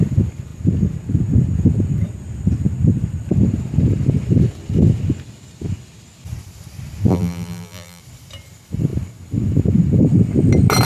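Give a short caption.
Hammer tapping a driver to seat a new wheel-bearing race into the bore of a Ford E250 front hub, steel on steel.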